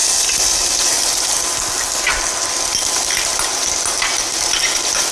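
Chopped onion sizzling in hot oil in a stainless steel pot. The sizzle starts suddenly as the onion hits the oil and runs on as a steady high hiss with scattered crackles and pops.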